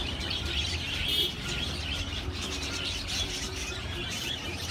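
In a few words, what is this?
caged birds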